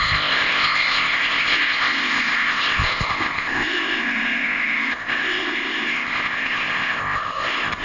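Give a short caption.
A 450 cc four-stroke single-cylinder dirt-bike engine on a snow bike, revving hard under race load, its pitch climbing and dropping again and again through gear changes and turns. A steady rushing noise runs underneath.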